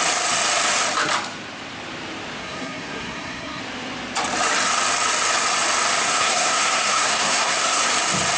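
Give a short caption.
HighTex 430HM computerized bar tacking sewing machine, a Brother KE-430D-type industrial machine, stitching bar tacks through nylon webbing at high speed in two automatic cycles.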